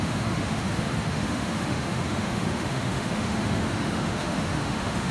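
Steady rushing of water with a few faint clicks.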